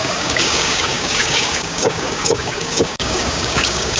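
A cleaver chopping through pumpkin onto a wooden chopping board: three sharp chops about half a second apart a couple of seconds in, and another near the end. Water runs steadily from a hose underneath.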